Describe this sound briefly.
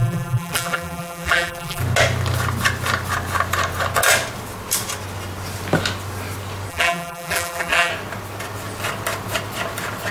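Screwdriver and small screws clicking and clinking against the DVR case while the hard drive's mounting screws are taken out: irregular sharp metal ticks, a few louder clanks among them.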